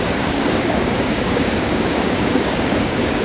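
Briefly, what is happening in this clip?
Mountain stream in spate after heavy typhoon rain, white water rushing loudly and steadily over rocks.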